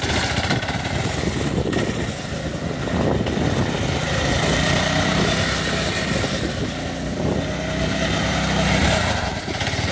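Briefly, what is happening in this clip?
Small engine of a Murray off-road buggy running as the buggy drives in circles, the revs rising and falling.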